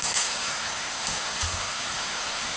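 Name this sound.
computer keyboard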